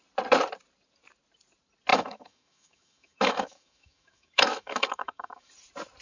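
Rocks dropped one after another into a plastic storage box onto a pile of other stones: a string of sharp stone-on-stone clacks, each with a brief ring from the box, the loudest four in the first half and a few lighter knocks after.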